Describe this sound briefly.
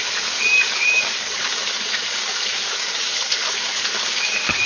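Steady splashing hiss of a small waterfall.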